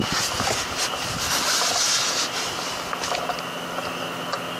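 Clicks and plastic rustling as the lid of a Koolatron P27 12 V cooler is handled and opened. Underneath runs a faint, steady whine, consistent with the cooler's fan, which has been fixed and now runs quietly.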